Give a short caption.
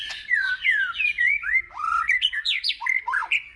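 White-rumped shama singing continuously: a fast, varied run of loud whistled phrases, slurred glides and warbles, with sharp clicks mixed in.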